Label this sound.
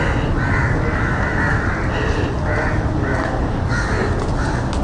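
bird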